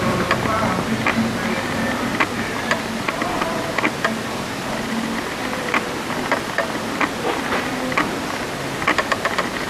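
Footsteps on wooden floorboards: sharp, irregular clicks and taps, about one or two a second, some coming in quick clusters.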